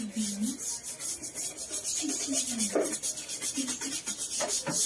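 Scrubbing with a cleaning rag on an e-bike, in quick repeated back-and-forth rubbing strokes.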